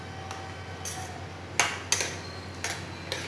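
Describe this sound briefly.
A spoon stirring boiled macaroni through a thick, creamy tomato-mayonnaise sauce in a non-stick pan, knocking and scraping against the pan at irregular intervals, a dozen or so sharp clinks in all.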